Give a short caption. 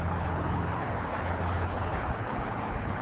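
A motor vehicle driving past on the street: steady tyre noise with a low engine hum.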